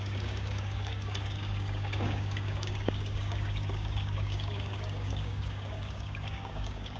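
Water trickling and splashing steadily in a goldfish pond from its aeration and filter outlets, over a steady low hum from the pond's pumps and pressure filters. A single light tick about three seconds in.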